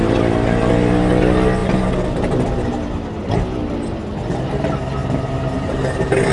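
Motorcycle engine and road noise heard from the riding bike, the engine's pitch falling and then rising again as it slows and speeds up in traffic. It gets louder near the end.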